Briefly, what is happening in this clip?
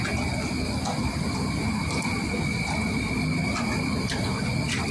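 Insects trilling steadily in a high, unbroken tone, with a few faint ticks scattered through.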